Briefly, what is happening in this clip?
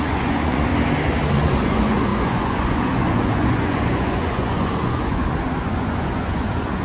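Busy city road traffic: engines running and tyre noise.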